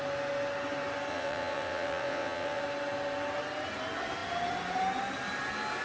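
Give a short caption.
Harrison Alpha 400 CNC gap-bed lathe's spindle running up in its high speed range.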